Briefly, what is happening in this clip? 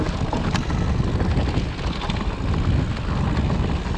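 Specialized Turbo Levo e-mountain bike descending a dirt forest trail: a steady low rumble of wind on the microphone and tyres on the ground, with short knocks and rattles from the bike over bumps.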